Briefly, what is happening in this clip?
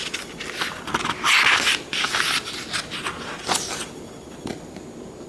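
Pages of a paperback book being flipped through by hand.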